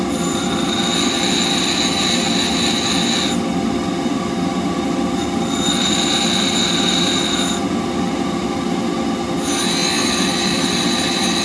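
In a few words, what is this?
bench grinder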